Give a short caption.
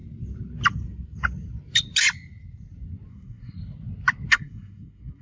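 Short, sharp high animal calls, mostly in quick pairs.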